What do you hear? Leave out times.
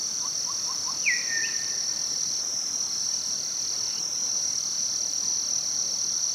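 Steady, high-pitched trilling of insects.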